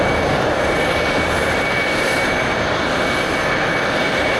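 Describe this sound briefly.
Twin jet engines of an Airbus A330-200 running as the airliner taxis, a loud roar with a steady high whine.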